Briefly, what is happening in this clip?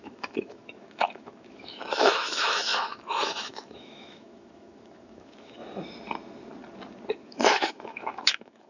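Close-miked biting, crunching and chewing of crispy-coated fried chicken, with dense crackles and several louder bursts of crunching.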